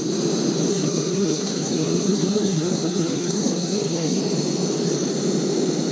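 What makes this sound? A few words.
camping stove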